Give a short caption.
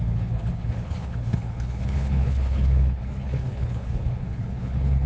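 Vehicle engine running with a steady low rumble, heard from inside the cabin while driving up a dirt mountain track under a load of long pipes.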